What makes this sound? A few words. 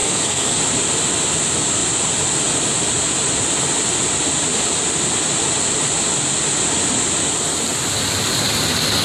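river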